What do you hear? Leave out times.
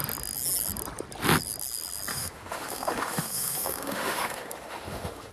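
Spinning reel being cranked on a retrieve, its gears ticking rapidly with a thin whine in two long stretches.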